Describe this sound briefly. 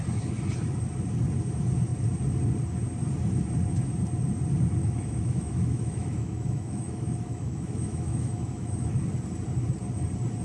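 Mercedes Actros 1853 truck cruising on the motorway with an empty semi-trailer: a steady, low engine and road drone that holds even throughout.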